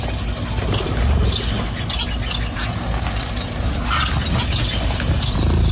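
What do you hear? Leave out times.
Mixed aviary finches and small parakeets calling: sparse, short high chirps scattered throughout.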